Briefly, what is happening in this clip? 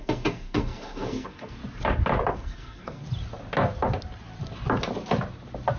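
Hands-on work noises: a run of knocks, clunks and rubbing.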